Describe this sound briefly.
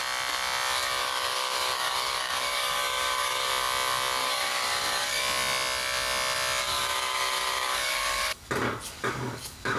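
Cordless pet hair clipper running with a steady, even hum as it trims the fur on a dog's paw.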